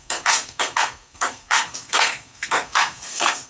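Table tennis rally: the ping-pong ball clicking off paddles and the table top in turn, about three or four sharp clicks a second, often in close pairs.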